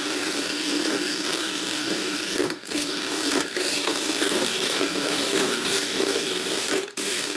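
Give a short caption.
Small electric motors of toy remote-control battle robots whirring steadily as they drive and shove each other, with scattered plastic clicks and knocks from their bumping.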